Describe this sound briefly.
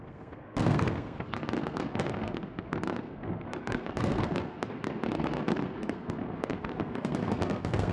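Fireworks display: a dense, continuous barrage of shell bursts and rapid bangs.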